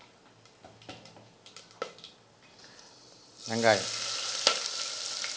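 Whole spices crackling faintly in hot oil in a steel pressure cooker, a few scattered ticks. About three and a half seconds in, chopped onion is dropped into the oil and it breaks into a loud, steady sizzle.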